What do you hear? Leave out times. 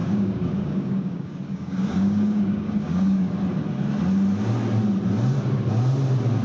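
BMW E30 race car's engine running at a rough, wavering idle.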